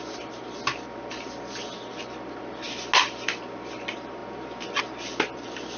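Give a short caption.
Plastic disc cases and their packaging being handled: a run of scattered sharp clicks and snaps, a few of them louder, as cases are opened, shut and moved about.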